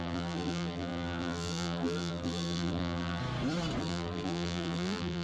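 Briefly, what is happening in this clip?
Dirt bike engine revving hard and easing off again and again as the rider works the throttle around the track, its pitch climbing and dropping many times in a row.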